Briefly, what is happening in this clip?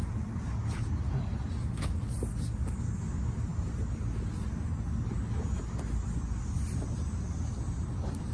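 Outdoor ambience: a steady low rumble with a few faint clicks.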